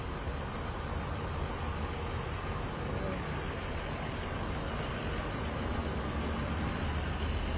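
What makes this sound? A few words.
vehicle engine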